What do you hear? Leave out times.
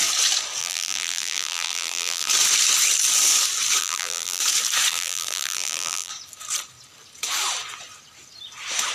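Rustling of dry leaves and brush as someone pushes through undergrowth, with footsteps on leaf litter.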